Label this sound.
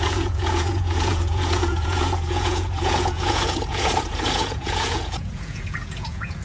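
liquid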